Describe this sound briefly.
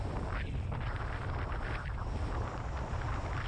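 Strong wind buffeting the microphone while kitesurfing: a constant deep rumble with irregular surges of rushing hiss.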